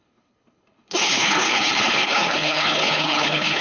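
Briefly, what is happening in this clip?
Indian mixer grinder (mixie) with a small steel jar grinding fried peanuts, green chillies, tamarind and garlic to a paste. It is run in pulses.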